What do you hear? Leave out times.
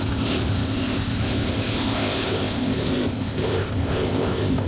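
Stock car engine running hard in a race, heard from inside the cockpit: its pitch rises and falls over and over with the throttle, with a few short dips.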